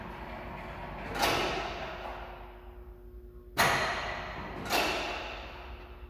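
Overhead crane hoist trolley and drive running on the bridge girder with a steady low rumble and hum, broken by three loud clunks that each ring out for about a second.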